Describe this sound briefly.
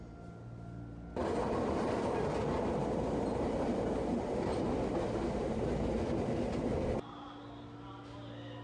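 A Nagano Electric Railway local electric train running, heard from inside the car: a steady rumble with wheel clicks over the rail joints.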